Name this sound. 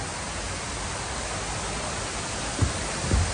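ambient noise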